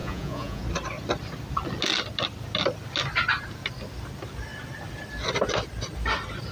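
Scattered light clicks and taps of a plastic ruler and marker pen being handled against an empty plastic bottle, with a short louder crackle of the bottle's thin plastic about two seconds in and a sharp click about five and a half seconds in.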